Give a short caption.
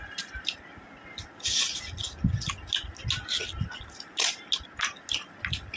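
Close-miked chewing of rice and curry eaten by hand, with many sharp wet mouth clicks and lip smacks scattered throughout.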